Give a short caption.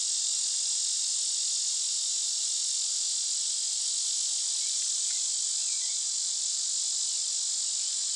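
A steady, high-pitched chorus of insects trilling without a break, with a few faint short chirps over it.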